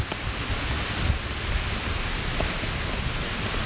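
Steady, loud rushing roar of a nearby waterfall, with a few low bumps of wind or handling on the microphone.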